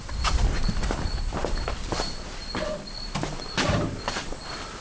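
Footsteps on a shop floor and the rumble of a handheld camera being carried, with scattered light clicks, loudest about half a second in. A faint high chirp repeats about twice a second behind it.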